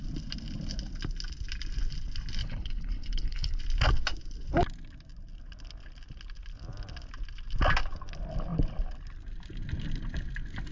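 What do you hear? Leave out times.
Underwater sound heard by a spearfisher's camera while swimming over a reef: continuous muffled water movement and gurgling. A few sharp knocks come through.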